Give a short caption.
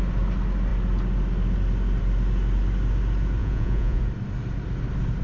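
Lorry cab interior: the diesel engine drones deep and steady as the truck rolls along.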